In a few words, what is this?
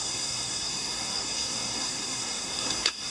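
insects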